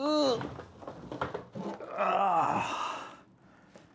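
A man's wordless vocal sounds of effort: a short rising-and-falling hum at the start, then a longer, louder, breathy groan about two seconds in as he lifts a plastic-wrapped chair backrest out of its box.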